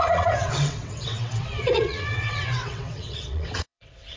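Turkey calling: a loud trilling gobble tails off at the start, then a short falling call comes about two seconds in. The sound cuts out abruptly near the end.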